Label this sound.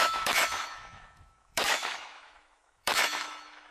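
pistol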